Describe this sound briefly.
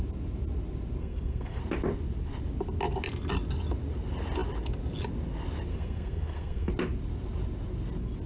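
Metal lathe parts and hand tools being handled, clinking and knocking against each other in about seven separate hits.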